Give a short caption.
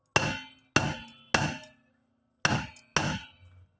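Steel bar striking a Toyota Kijang's rear brake drum: nine ringing metal clangs in loose pairs and threes, knocking the drum loose from the hub.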